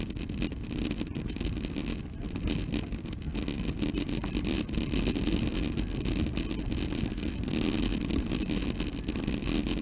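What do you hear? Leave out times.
Steady rumble of mountain bike tyres rolling on a gravel road, mixed with wind buffeting the microphone.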